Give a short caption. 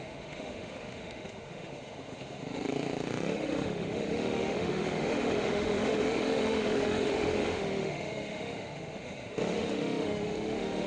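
Rally motorcycle engine under way on gravel single track, revving up and easing off with the throttle, heard from on the bike.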